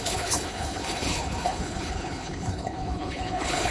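Level-crossing barrier lowering: a steady whine that stops just before the end, as the boom comes to rest across the road.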